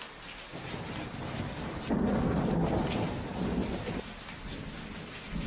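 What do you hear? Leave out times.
Steady rain with thunder.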